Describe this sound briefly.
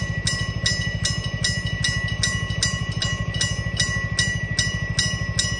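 Electric-bell (電鈴式) level-crossing warning bell ringing continuously, a rapid repeated metallic clanging with a ringing tone held between the strokes.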